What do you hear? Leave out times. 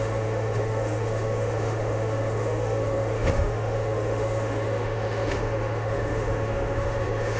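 Steady machine hum with a low drone and a higher steady tone, with a cloth rubbing and wiping over a bare 3D-printer bed.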